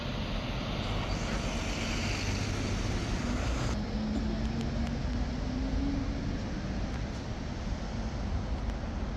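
City street traffic: cars, taxis and buses passing in a steady rumble of engines and tyres, with one engine note rising a little about halfway through.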